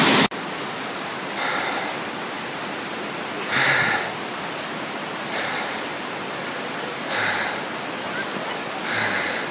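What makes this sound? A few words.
waterfall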